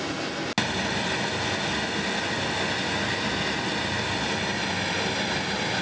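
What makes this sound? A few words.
pink noise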